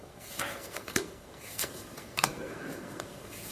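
Trading cards handled in the hand, each card slid off the front of the stack to the back, making about six soft card snaps at uneven intervals.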